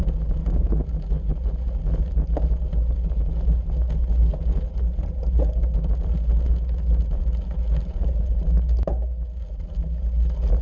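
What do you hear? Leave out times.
Bicycle rolling over a loose gravel road: continuous crunching and rattling of tyres and bike over the stones, on top of a loud low rumble of wind on the microphone.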